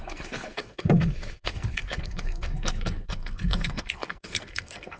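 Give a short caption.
Close-miked eating sounds.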